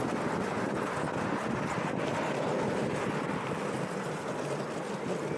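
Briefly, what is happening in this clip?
Skateboard wheels rolling over boardwalk planks: a steady rumble full of small rapid clacks, gradually getting quieter.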